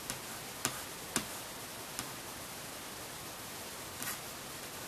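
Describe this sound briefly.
Light, irregular clicks and taps, about twenty of them scattered unevenly over a faint steady hiss.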